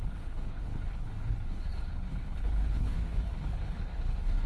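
Low, steady rumble of a vehicle's engine and road noise while riding in slow traffic, getting louder about halfway through.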